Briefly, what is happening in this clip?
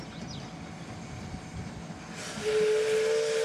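Miniature-gauge steam locomotive approaching with a growing rumble.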